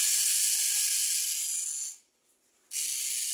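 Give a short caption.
Battery-powered toy Thomas engine running while held in the hand.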